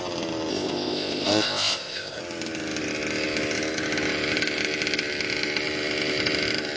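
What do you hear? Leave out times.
Two-stroke petrol engine of a Rovan Baja 1/5-scale RC buggy, running on its freshly overhauled carburettor. It revs up and down in several bursts as the buggy drives.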